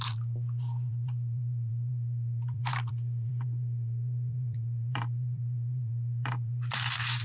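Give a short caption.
Small clicks and taps of beads being picked up and a hot glue gun being handled on a work table.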